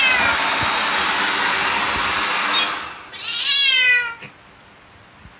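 A cat meowing twice, each call falling in pitch, the second about three seconds in and the louder one. Under the first, a robot vacuum cleaner runs with a steady whir that cuts off about two and a half seconds in.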